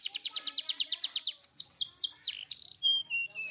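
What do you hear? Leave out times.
Yellow domestic canary singing.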